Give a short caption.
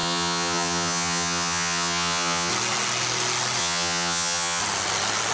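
Diesel tractor engine running flat out under heavy load as it drags a weight sled, pouring out black smoke.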